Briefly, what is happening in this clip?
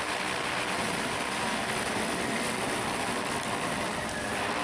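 Large quadcopter's electric motors and propellers buzzing with a steady pitched hum as it descends to land in return-to-launch mode.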